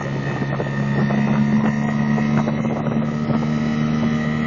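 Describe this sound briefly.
Hangkai 4 hp outboard motor running under way, pushing a small inflatable boat.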